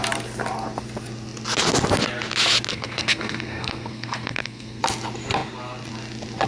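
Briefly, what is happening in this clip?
Hands working the plastic body shell of a small RC crawler truck: scattered clicks, taps and rustles as the body clips are pulled and the shell is handled.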